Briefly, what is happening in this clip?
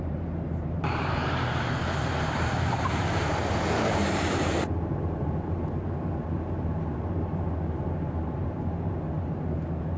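Twin-turboprop airliner's engines and propellers heard from inside the cockpit during landing, a steady low drone throughout.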